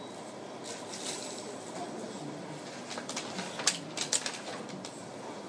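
Background murmur of many people talking in a crowded indoor space, with no clear words. A run of sharp clicks comes around three and a half seconds in.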